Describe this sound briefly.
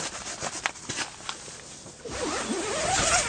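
A zipper being pulled, with rustling of heavy winter clothing and scattered knocks as a person gets up and moves.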